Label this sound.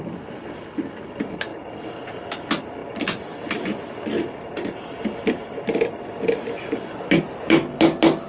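bandsaw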